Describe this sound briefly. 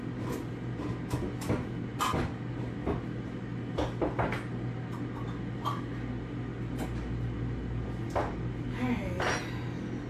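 Kitchen clatter: pots, dishes and utensils knocking and clinking at irregular intervals over a steady low hum.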